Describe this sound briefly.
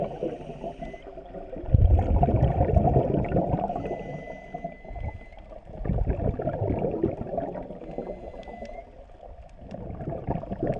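Scuba diver breathing through a regulator, heard underwater through a GoPro HERO3 Black's housing.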